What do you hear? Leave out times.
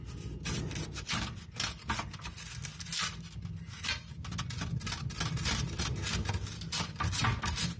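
Fresh unpeeled ginger root being sliced into rough chips on a stainless steel box grater: runs of quick rasping strokes of the root against the metal blades.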